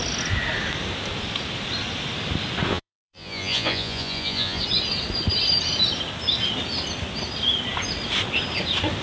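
Outdoor ambience with small birds chirping in short high notes and chickens clucking, with a few light ticks. The sound drops out completely for a moment a little under three seconds in.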